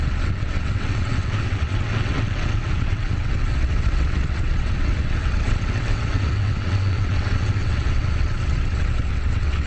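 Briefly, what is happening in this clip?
Briggs & Stratton Animal single-cylinder four-stroke kart engine running steadily at racing speed, heard through an onboard camera with a heavy wind rumble on the microphone. The pitch stays level with no shifts or sudden sounds.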